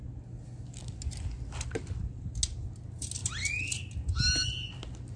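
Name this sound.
bird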